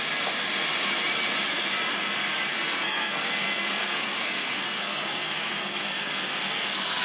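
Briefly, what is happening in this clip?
TIG welding arc hissing steadily with a faint hum as the root pass on a P11 chrome-moly alloy-steel pipe is closed.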